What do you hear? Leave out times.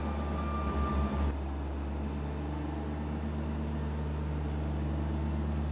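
Diesel engine of a self-propelled crop sprayer running steadily with a low drone.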